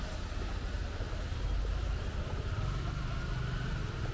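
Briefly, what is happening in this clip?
Downtown street traffic: car and motorcycle engines running and passing in a steady low rumble that swells and eases as vehicles go by.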